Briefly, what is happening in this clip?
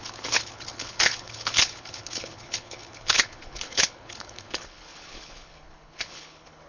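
Dry flower stalks being cut up and snapped.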